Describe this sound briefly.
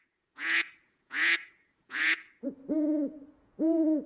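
Owl hooting.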